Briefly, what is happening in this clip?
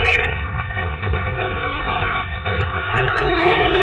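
Radio-controlled car's motor buzzing at high revs.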